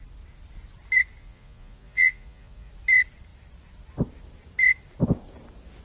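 Four short whistled calls of a drake common teal, about a second apart, with two short lower sounds in the second half.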